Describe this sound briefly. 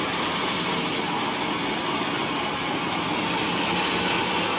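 Large band sawmill sawing lengthwise through a trembesi hardwood log: a steady, dense noise of the running machine and the blade in the cut.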